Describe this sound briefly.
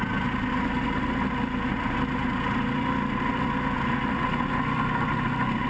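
Mini swamp buggy's engine running steadily at a constant pitch while its tyres churn and splash through shallow swamp water.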